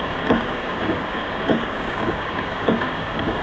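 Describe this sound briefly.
Inside a car in heavy rain: steady rain and road noise.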